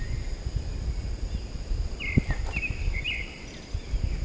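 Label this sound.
birds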